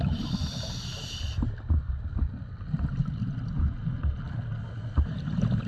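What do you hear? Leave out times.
Scuba diver breathing through a regulator, heard underwater.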